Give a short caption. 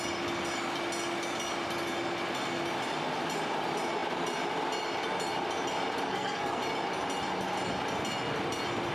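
Bascule bridge's steel leaves and lift machinery in operation: a steady loud rumble with a faint hum that comes and goes.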